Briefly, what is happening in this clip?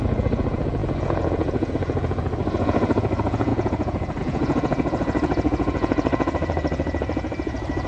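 Firefighting helicopter flying overhead with a water bucket slung beneath it.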